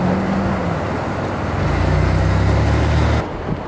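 A motor vehicle's engine hums low and steady over a constant rushing noise, growing stronger about two seconds in. Both cut off abruptly about three and a half seconds in, leaving quieter wind noise on the microphone.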